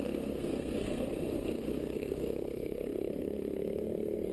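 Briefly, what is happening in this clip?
Enduro dirt bike engine running steadily while riding a dirt trail, its pitch rising and falling a little with the throttle, heard from the rider's helmet.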